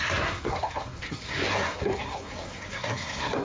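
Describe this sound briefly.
Water poured from a plastic cup over a small dog's wet coat in a bathtub, splashing into the tub in uneven spurts several times.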